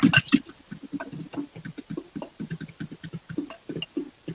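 A utensil stirring a thick ricotta-and-egg mixture in a glass bowl: a few sharp clinks against the glass near the start, then faint, irregular soft taps as the mixing goes on.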